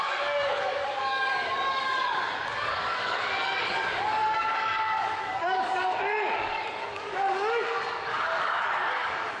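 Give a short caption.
Young teammates on the pool deck shouting and cheering on swimmers during a freestyle race, many overlapping drawn-out yells that go on throughout.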